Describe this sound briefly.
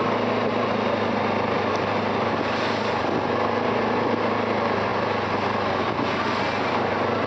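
Arctic Cat 700 TRV ATV's single-cylinder engine running steadily under way on a dirt trail, heard from the rider's seat.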